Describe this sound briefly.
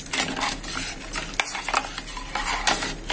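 Metal spoon stirring pumpkin chunks in water in a stainless steel pot, scraping and clinking against the pot's sides and bottom again and again.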